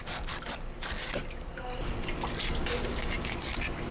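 Fillet knife cutting and scraping along a black grouper's backbone, with the wet, slippery fish flesh squelching under the hand: irregular wet clicks and scrapes.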